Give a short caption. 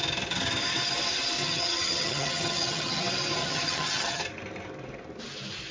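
Gouge cutting into a large log blank spinning on a wood lathe: a loud steady scraping hiss of shavings over the lathe motor's whine.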